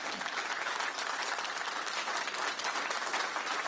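A roomful of seated people applauding together: many hands clapping in a dense, even spread with no break.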